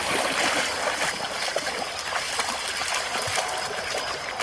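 Shallow muddy water sloshing and splashing as two dogs wade through a stream, small irregular splashes over a steady running-water hiss.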